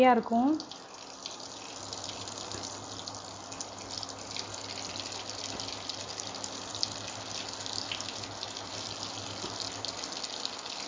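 Vermicelli-coated potato cutlets deep-frying in hot oil in a kadai: a steady crackling sizzle that sets in about a second in and holds.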